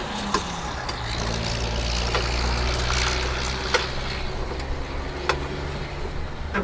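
A few light metal clicks and knocks as the safety pins are pulled from the loader safety brace latch of a Cat 265 compact track loader, over a steady low engine hum.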